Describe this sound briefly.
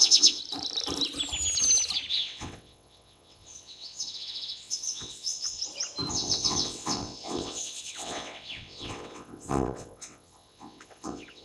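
Budgerigars chirping and chattering in bursts of rapid high notes, mixed with splashing and wing flapping as a budgie bathes in a shallow tub of water. The chatter comes in three main bursts, with short lulls between.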